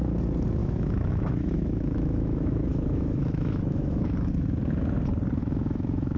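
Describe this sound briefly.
Sport quad ATV engine running under way, its pitch shifting up and down as the throttle changes, with scattered sharp clicks and clatter from the ride.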